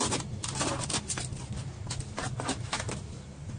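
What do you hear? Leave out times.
Clicks, knocks and scraping of plastic and metal parts as an LED TV is taken apart by hand: cable connectors unplugged and boards and casing handled.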